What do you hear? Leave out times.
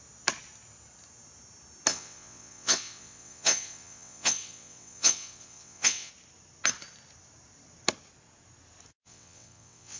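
An Estwing EBM machete's drop-forged 1055 carbon steel blade chopping into a very hard, dry, weathered branch on a stump.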